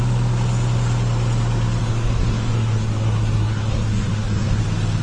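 An engine running steadily at idle, an even low hum.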